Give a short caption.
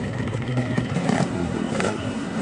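Two-stroke motorcycle engine running cold, idling through a Boban C33 aftermarket exhaust, with the revs rising and falling a few times.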